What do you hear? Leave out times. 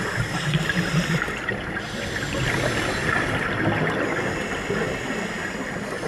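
Scuba breathing heard underwater through a camera housing.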